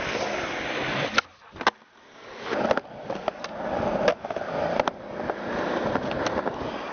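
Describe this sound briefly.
Skateboard wheels rolling over concrete skate-park ramps and flat ground, broken by several sharp clacks of the board popping and landing on the concrete.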